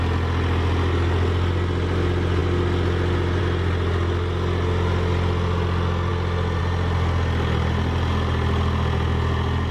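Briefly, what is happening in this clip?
Mahindra tractor's diesel engine running steadily as the tractor works a box blade through the dirt.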